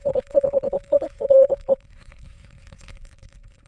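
Morse code: a single steady beep tone keyed in dits and dahs for about two seconds, the groups matching the call sign KI5IRE, followed by a faint crackle of radio static.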